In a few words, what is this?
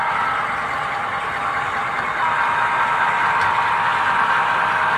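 model train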